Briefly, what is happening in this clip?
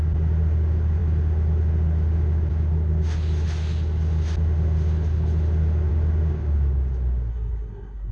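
A machine runs with a steady low hum.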